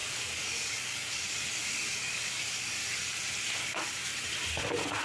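Chopped green beans frying in coconut oil in an aluminium kadai: a steady sizzle. A sharp click about three and a half seconds in, then a few short knocks about a second later.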